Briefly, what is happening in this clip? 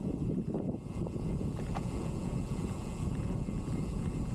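Wind buffeting an action-camera microphone while riding a road bicycle, a steady low rumble of rushing air and road noise.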